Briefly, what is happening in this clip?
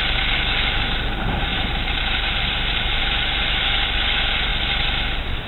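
Wind rushing over the microphone of a skier's camera during a downhill run, with a steady low rumble.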